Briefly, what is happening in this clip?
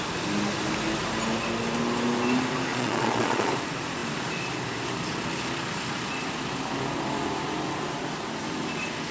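Road traffic with heavy trucks passing, their engines rising in pitch as they pull away.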